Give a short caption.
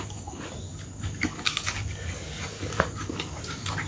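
A person chewing and biting food close to the microphone: irregular wet smacks, mouth clicks and small crunches of a mukbang meal of rice and pork.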